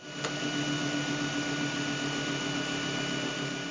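Small high-speed rotary tool drilling into a die-cast metal toy car body: a steady whine with a few fixed tones that builds up just after the start, holds, and eases off near the end.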